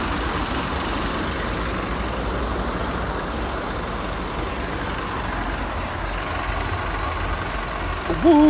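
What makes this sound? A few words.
street traffic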